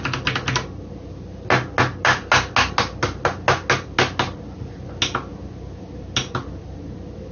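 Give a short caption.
Logitech G Pro tenkeyless mechanical keyboard with Romer-G tactile switches being typed on in quick runs of keystrokes separated by short pauses.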